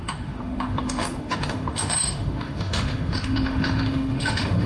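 Small steel parts and hardware of a motorcycle crash guard clinking and clicking as they are handled, a string of separate sharp clicks with a louder ringing clink about two seconds in.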